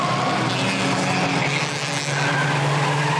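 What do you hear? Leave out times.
A pack of front-wheel-drive compact race cars lapping a paved oval, several engines running at once and rising and falling in pitch as they go through the turns.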